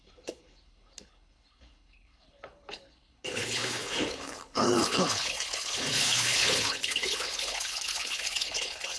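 Water rushing and splashing into a GE top-load washing machine's empty tub as the fill valve opens about three and a half seconds in, with a brief louder surge a second later. This is the fill at the start of a wash cycle; before it there are only a few faint clicks.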